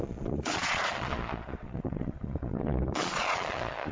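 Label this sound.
gunshot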